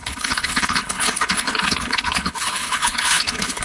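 Quick, irregular clicking and scratching from hand work on a guitar headstock's metal tuning machines, with a string winder on a tuner button.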